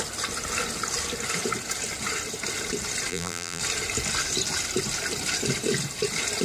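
Fuel pouring from a 5-gallon plastic jug through a funnel with a flexible spout into a backhoe's fuel tank, a steady gurgling stream broken by irregular glugs.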